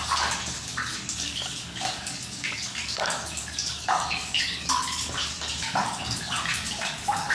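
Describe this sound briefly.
Spring water pouring in a thin stream from a spout and splashing into the water below, a steady trickle with many small irregular splashes.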